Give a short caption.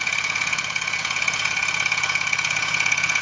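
Two-cylinder gamma-type Stirling engine model running steadily under alcohol-burner heat, driving a small LED generator by belt.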